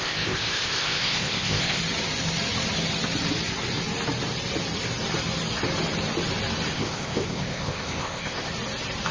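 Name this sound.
frying food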